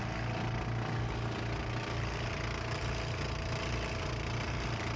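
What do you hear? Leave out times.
A loud engine running steadily at constant speed, with a strong low hum.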